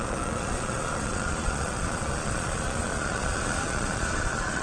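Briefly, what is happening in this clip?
Nilgiri Mountain Railway steam locomotive moving slowly past at close range: a loud, steady hiss of steam over the low running noise of the locomotive and train.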